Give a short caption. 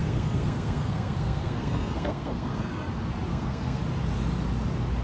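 Steady road traffic.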